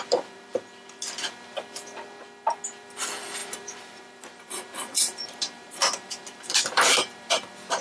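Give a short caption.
Brass lamp head clinking and scraping against its metal bench fixture as it is turned and handled during soldering: irregular clicks and clatters, some loud.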